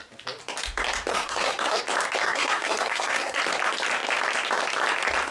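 Audience applauding: scattered claps just after the start that fill out within about a second into steady applause.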